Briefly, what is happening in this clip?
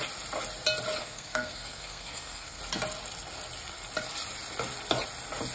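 Chopped onion, green chillies and masala paste sizzling as they fry in oil in a metal pot.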